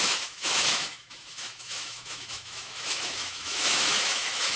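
Clear plastic packaging crinkling as a folded cloth suit is handled and pulled out of its bag: two short crinkles in the first second, then a longer rustle near the end.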